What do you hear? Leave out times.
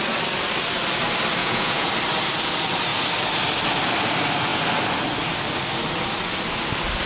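Waterfall pouring off a sandstone overhang and splashing below: a steady, loud hiss of falling water.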